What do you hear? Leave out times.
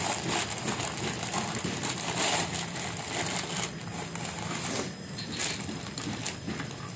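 Thin clear plastic bag of kerupuk crackers crinkling and rustling irregularly as small hands rummage in it, with scattered sharper crackles.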